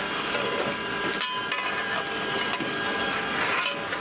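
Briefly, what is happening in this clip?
Long metal spatula scraping and knocking against a large steel cooking pot as chunks of mutton are stirred, with frequent sharp clanks over a steady background hum.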